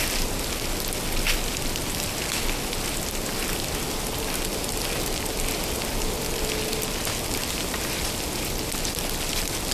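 Wind rumbling on the microphone, with irregular light ticks and crackles scattered through it.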